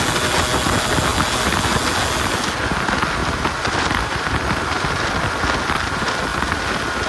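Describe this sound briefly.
Yamaha RX135's two-stroke single-cylinder engine accelerating hard through the gears.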